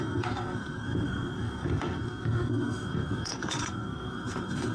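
Metal ladle stirring noodles in broth in an aluminium pot, knocking against the pot a few times, with a quick cluster of clinks about three and a half seconds in.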